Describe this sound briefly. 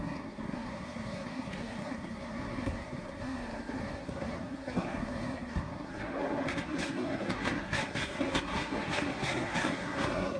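A machine's motor running steadily with a low hum.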